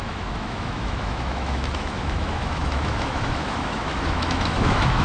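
City street traffic on wet roads: a vehicle's low rumble swells and fades over a steady hiss of street noise.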